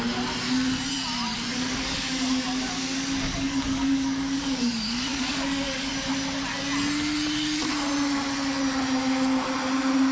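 Electric concrete poker vibrator running with a steady high hum, speeding up just at the start. Its pitch sags briefly about five seconds in, as the motor takes load.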